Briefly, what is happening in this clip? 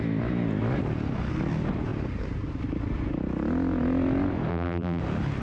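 Kawasaki KX450F four-stroke motocross engine revving, its pitch rising and falling over and over as the bike is ridden round a dirt track, heard close up from the rider's helmet.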